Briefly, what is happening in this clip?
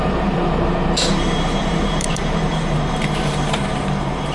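A workshop machine spinning down after being switched off, its hum falling in pitch and fading away.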